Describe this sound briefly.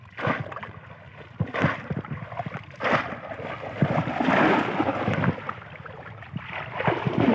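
Muddy water splashing as a bamboo polo fish trap is plunged and pressed down into shallow water.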